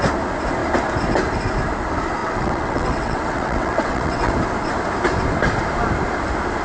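DR1A diesel multiple unit running at speed, heard through an open carriage window: a steady rumble of wheels and running gear, with a scattering of sharp clicks and knocks from the wheels on the track.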